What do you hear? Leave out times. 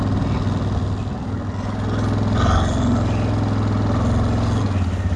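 ATV engine running steadily at a low, even speed.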